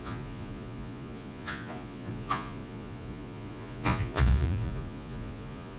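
A wooden door being opened and shut: a knock at the start, two light clicks of the latch or handle, then a double thud of the door closing a little past three and a half seconds in, the second thud the loudest.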